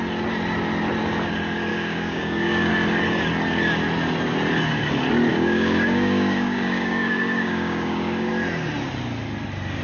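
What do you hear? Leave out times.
Arctic Cat 550 ATV's single-cylinder four-stroke engine running under way, its pitch falling and climbing again several times as the throttle is eased off and opened.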